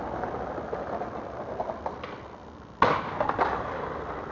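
Skateboard wheels rolling on asphalt, with one sharp clack about three seconds in and a couple of lighter taps just after.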